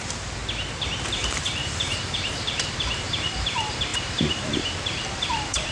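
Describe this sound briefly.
Forest birds calling.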